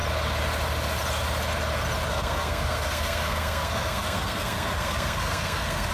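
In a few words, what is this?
construction machinery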